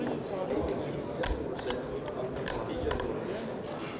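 Detachable box magazine of a Browning A-Bolt III rifle clicking as it is handled and latched into the rifle: a sharp click about one and a half seconds in, another near three seconds, then a quick double click.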